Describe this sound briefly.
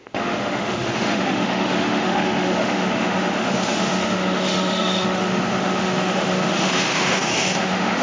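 Mahindra 575 DI tractor's four-cylinder diesel engine running under load as it pulls a trolley heaped with soil.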